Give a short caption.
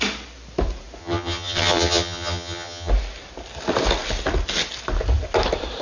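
Foil trading-card pack wrappers crinkling and tearing as packs are ripped open by hand, in irregular bursts of crackle.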